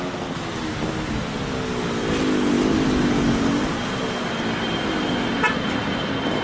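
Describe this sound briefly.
Airbus A320 jet airliner climbing away after takeoff, its engines at takeoff power.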